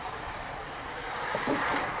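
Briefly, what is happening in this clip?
Two 1/8-scale RC buggies, an Associated RC8.2 and an OFNA Jammin, running on a dirt track, with motor whine and tyre noise that rises and falls.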